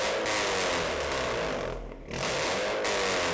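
Honda City Hatchback's engine revving through a newly fitted Sokudo aftermarket exhaust (replaced downpipe, centre pipe, front pipe and muffler), heard close to the twin tailpipes. It is loud, with two long revs and a brief drop between them about one and a half seconds in.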